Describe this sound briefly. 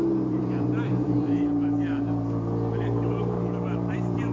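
Audi R8's V10 engine just after a cold start.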